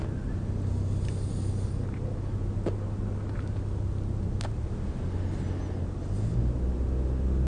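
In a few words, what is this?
motor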